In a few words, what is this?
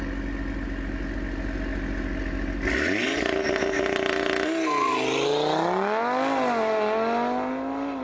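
car engine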